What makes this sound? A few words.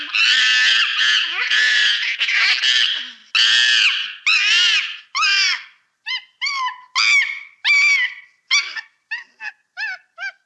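animal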